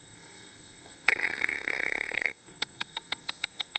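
A Newfoundland puppy snuffling close to the microphone: a raspy, breathy noise lasting about a second, starting about a second in. It is followed by a quick run of light clicks, about seven a second.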